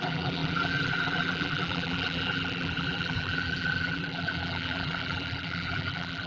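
Claas combine harvester working a grain crop, its engine and threshing machinery running steadily with a high whine over the drone. It grows slightly fainter as the machine moves away.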